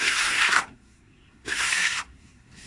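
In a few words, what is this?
trowel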